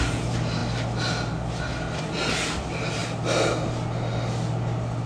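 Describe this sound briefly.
A man's faint breaths and snorts over a steady low electrical hum.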